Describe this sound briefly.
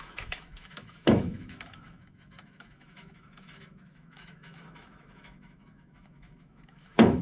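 Irregular knocks and clanks of tools and sheet metal being handled inside a furnace's blower compartment, each knock separate.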